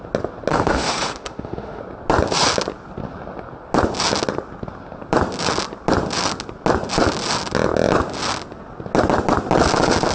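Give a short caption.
Phantom Category 3 firework cake firing.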